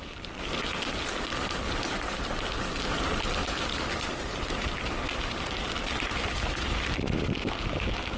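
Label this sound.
wind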